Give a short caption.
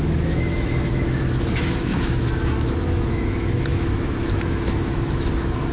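Steady low background rumble.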